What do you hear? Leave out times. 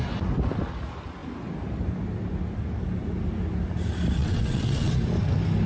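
Road traffic noise: a steady low rumble of passing vehicles.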